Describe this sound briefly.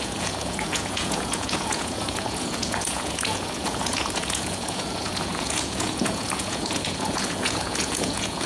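Chocolate syrup of cocoa, sugar and water bubbling at a boil in a frying pan while a wooden spoon stirs it, with a steady simmering hiss and many small pops.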